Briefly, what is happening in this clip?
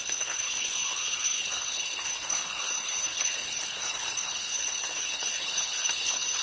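Steady high-pitched insect chorus, like crickets.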